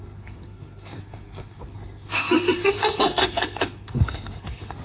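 A person laughing in a quick run of short bursts about two and a half seconds in, lasting a little over a second.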